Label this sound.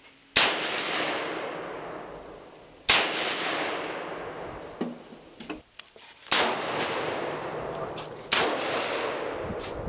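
rifle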